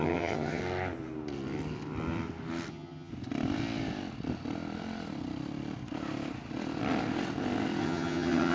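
Yamaha motocross bike engine revved several times while standing still, its pitch rising and falling with each blip of the throttle, then pulling away.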